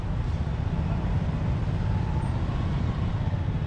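Steady low rumble of dense city traffic heard from among the moving vehicles: auto-rickshaws, motorbikes and a truck.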